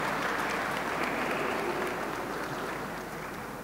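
Audience applauding, the clapping fading away gradually over the seconds.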